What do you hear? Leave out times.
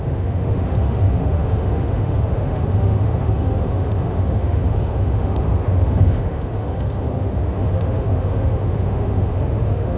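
Steady low rumble of road, tyre and engine noise heard inside a car's cabin while driving on a freeway, with a few brief clicks.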